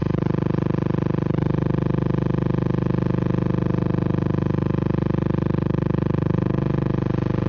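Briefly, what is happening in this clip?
A steady, unchanging engine drone on an old newsreel soundtrack, holding one even pitch.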